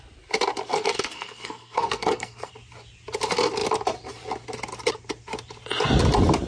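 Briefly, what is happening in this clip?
Three short runs of rapid metallic clicking from a hand wrench worked over a small-block Ford V8, as the engine is turned by hand to line up the distributor, with a faint steady low hum underneath.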